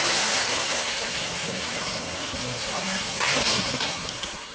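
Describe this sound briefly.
Jet ski engine revving and pulling away, its pitch climbing and dropping with the throttle, over a loud rushing noise.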